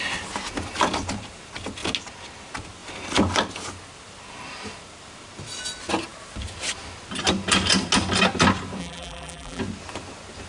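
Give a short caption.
Scattered clicks, knocks and rustling of hands working a rubber fuel filler hose and its metal worm-drive hose clamp onto the neck of a fuel tank.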